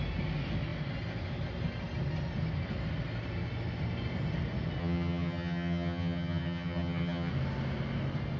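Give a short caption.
Steady engine drone and road noise from inside a moving vehicle cruising in traffic.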